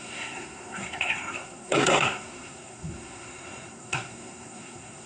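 A few short knocks, clinks and rustles of things being handled on a worktable, the loudest about two seconds in.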